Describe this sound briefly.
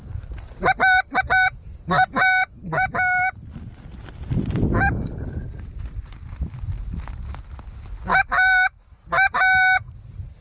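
Canada goose honks and clucks: volleys of short, clear notes in quick runs.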